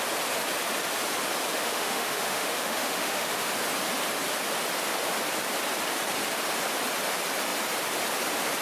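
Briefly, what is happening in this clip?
Oirase Stream's rapids rushing over rocks.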